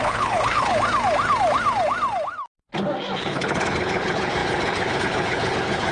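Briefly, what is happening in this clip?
Truck engine sound running steadily, loud and continuous.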